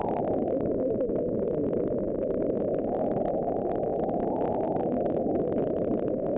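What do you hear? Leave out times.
Shortwave receiver static in AM mode on 6180 kHz: a loud, steady, muffled hiss with no station audible.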